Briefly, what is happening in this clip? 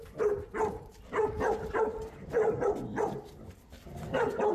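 Boerboels (South African mastiffs) barking in play, short barks coming in quick runs of two or three.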